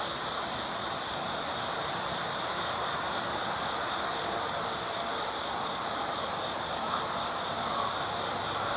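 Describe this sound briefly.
Steady chorus of late-summer insects, a constant high-pitched trill.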